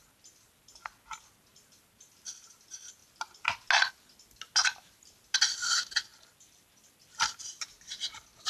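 Hands handling a wooden cuckoo clock and its cuckoo door and bird wire, making a scattering of small scrapes, rubs and clicks. The loudest are two quick scrapes together about three and a half seconds in, with a longer rub about five and a half seconds in.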